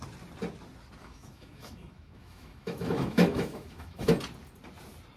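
A chair being moved as someone gets up and another person shifts seats. There are two loud bursts of chair and furniture noise, one about three seconds in and a shorter one a little after four seconds.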